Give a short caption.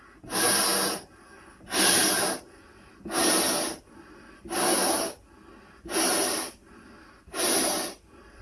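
A 14-inch Tuftex latex balloon being blown up by mouth.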